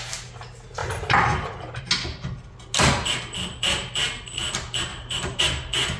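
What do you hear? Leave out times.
A pry tool worked around the seam of a Honda K24 engine's RTV-sealed oil pan to break it free.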